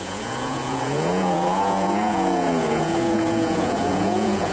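Off-road race pickup's engine revving under load: its pitch climbs over the first two seconds or so, then drops back and holds steady.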